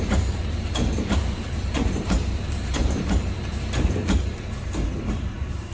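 Automatic wire-mesh welding machine running: a steady low hum with regular mechanical clanks, a pair about once a second, as the machine indexes the mesh and welds the cross wires.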